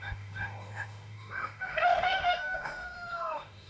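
A rooster crowing faintly: one long drawn-out call starting about two seconds in that drops in pitch at its end, with a few short calls before it.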